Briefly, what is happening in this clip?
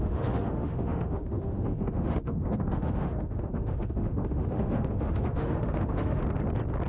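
Strong wind buffeting the microphone.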